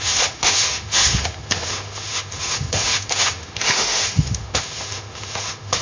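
Dry, crumbly fishing-bait mix of fish pellets being stirred and scraped around a plastic basin, in irregular scratchy strokes.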